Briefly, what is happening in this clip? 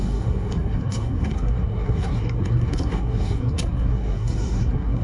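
Chewing, with small clicks and scrapes of wooden chopsticks picking rice from a foam takeout container, over a steady low hum inside a car.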